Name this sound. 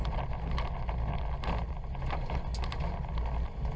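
car engine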